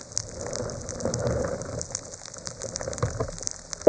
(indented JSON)
{
  "title": "Lithuania, Utena, Polystyrene foam on water",
  "date": "2013-05-05 17:05:00",
  "description": "a piece polystyrene foam laying on water. recorded with contact microphones",
  "latitude": "55.52",
  "longitude": "25.63",
  "altitude": "124",
  "timezone": "Europe/Vilnius"
}